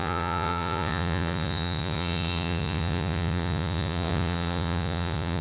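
Steady low hum and rush of the ventilation fans in an underground parking garage.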